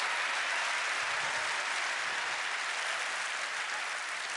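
Large audience applauding, the applause slowly fading.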